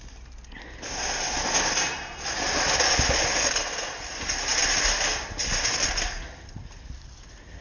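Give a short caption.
Mountain bike being ridden hard over rough urban ground and paving: tyres rolling and the bike rattling, with wind on a helmet-mounted microphone.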